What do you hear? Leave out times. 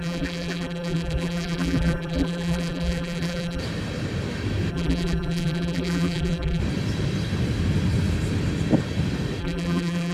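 Empty coal hopper cars of a freight train rolling past, a steady rumble of wheels on rail.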